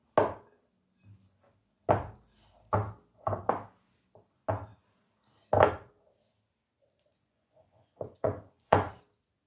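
A glass mixing bowl knocking and bumping on a stone countertop while flour dough is worked by hand inside it: about ten irregular knocks, the loudest about five and a half and eight and a half seconds in.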